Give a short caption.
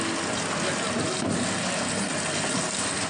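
Egg patties sizzling in hot oil on a flat steel griddle, with a metal spatula scraping and clicking against the griddle several times as they are lifted and flipped.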